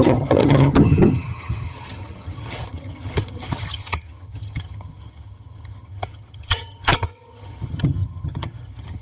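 Knocks, thumps and clicks of handling in a fishing boat as a perch is landed, with a sharp clank that rings briefly about six and a half seconds in.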